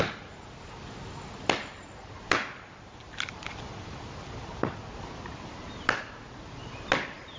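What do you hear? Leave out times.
Prandi hatchet chopping into short logs on a wooden stump, splitting them.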